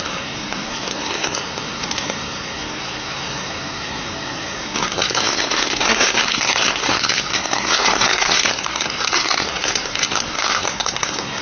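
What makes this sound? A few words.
plastic bag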